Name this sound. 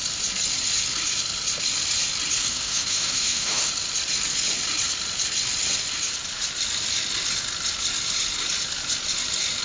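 servo motor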